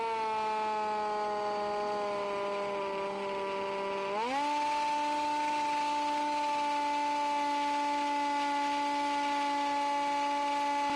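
Electric motor and propeller of a Nitroplanes Easy Hawk RC plane, heard from on board as a loud whine. The pitch sinks slowly for about five seconds while the throttle is eased back in a descent. It then rises quickly as the throttle is opened, and holds steady under power.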